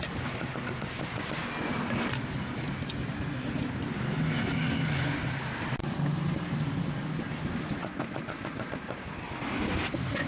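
Steady low street-traffic hum, with two quick runs of sharp knocks, one near the start and one near the end, about five or six knocks a second.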